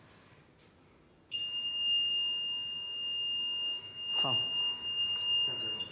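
Food metal detector's alarm buzzer sounding one steady high-pitched tone for about four and a half seconds, starting about one and a half seconds in: the detector is signalling the 4.5 stainless steel test piece passed through on an aluminium-foil-packed biscuit. A short knock sounds partway through.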